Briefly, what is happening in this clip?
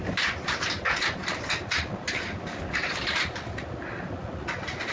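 A kitten scampering and batting at paper party-horn scraps on a hardwood floor: a string of short scratchy rustles and taps.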